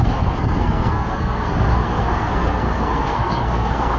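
Steady street traffic noise: the continuous rumble and hiss of cars passing on a nearby road.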